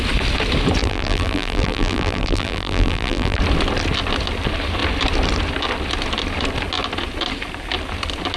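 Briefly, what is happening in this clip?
Mountain bike riding fast over a dirt forest trail: wind rumble on the microphone with a steady scatter of sharp clicks and knocks as the bike and camera jolt over the bumps.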